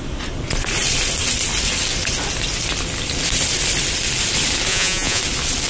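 Chopped garlic and onion sizzling in hot oil in a metal wok. About half a second in there is a sharp click, and the sizzle grows louder as the onion goes into the pan. A steady hiss follows, with a few faint clicks.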